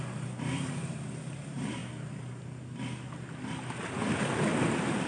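Small waves washing against shoreline boulders, with a louder wash about four seconds in, over a steady low hum and some wind on the microphone.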